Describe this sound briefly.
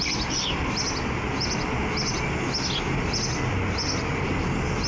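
Small birds chirping in a long run of short, high calls, pausing now and then, over faint steady background noise.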